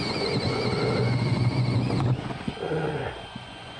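Cordless drill boring a spade bit through thick wooden wall boards, the motor running steadily under load for about two seconds, then going quieter and dropping in pitch as it eases off.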